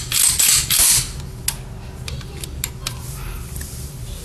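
Baby Desert Eagle 9 mm pistol being cleared: a quick run of sharp metal clacks from the slide being worked in about the first second, then a few light clicks.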